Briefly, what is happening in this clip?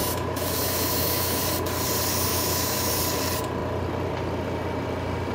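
Airbrush spraying paint in a steady hiss, the air cutting off briefly several times as the trigger is let off.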